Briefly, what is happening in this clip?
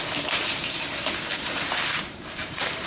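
A fabric stuff sack rustling and crinkling as a rolled titanium stove body is worked out of it.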